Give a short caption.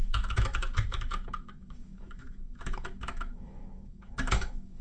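Typing on a computer keyboard: three bursts of quick keystrokes.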